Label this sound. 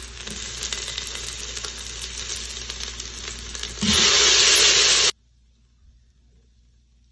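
frying food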